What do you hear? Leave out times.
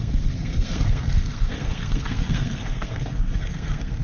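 Water lapping and splashing against the hull of a small wooden outrigger canoe, with wind rumbling on the microphone.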